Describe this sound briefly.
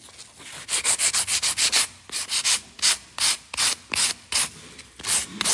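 Hand nail file rasping back and forth over acrylic powder nails, shaping long stiletto tips.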